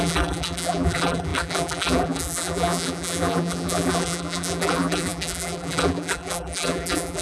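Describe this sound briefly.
CNC rebar stirrup bending machine running, feeding steel wire through its straightening rollers: continuous clattering and knocking of metal over a motor hum that comes and goes.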